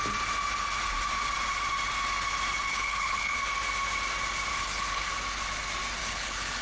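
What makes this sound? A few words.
static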